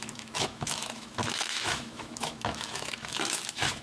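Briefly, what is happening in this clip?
Pink Daiso-clay slime with rainbow and jumbo foam beads being squished, stretched and pressed by hand, giving a quick irregular run of crunching, crackling pops from the foam beads.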